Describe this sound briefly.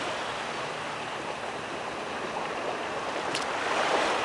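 Small waves breaking and washing up a sandy beach as the tide comes in.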